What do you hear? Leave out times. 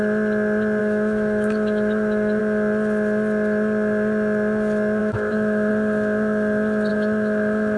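Steady hum of an egg incubator's fan motor, several even tones held unchanged.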